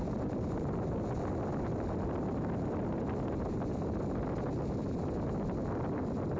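Wind buffeting the microphone: a steady, fairly loud rumbling rush with faint crackles.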